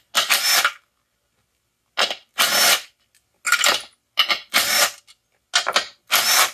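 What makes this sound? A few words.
cordless drill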